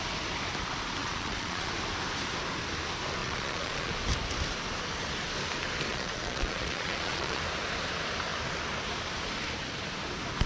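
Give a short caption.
Steady rush of falling and flowing water from a mountain stream and its waterfall.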